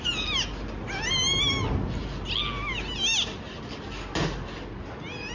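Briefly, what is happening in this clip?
Newborn puppy crying as it is rubbed and handled: about five short, high, wavering squeals, the last one the loudest.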